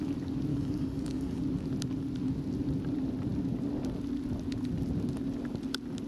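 Heavy rain striking an action camera on a moving mountain bike: a steady, dense rushing noise with scattered sharp ticks of single drops hitting the camera.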